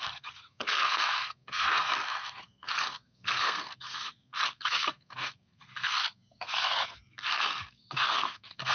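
Metal scraper blade dragged in repeated short strokes across a wet wooden tabletop, about one to two strokes a second, scraping white acid-wash residue off the wood.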